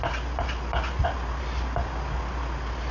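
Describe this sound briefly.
Kitchen knife slicing blanched cuttlefish into thin strips on a wooden cutting board: a long run of irregular light knife taps on the board, some sharper than others.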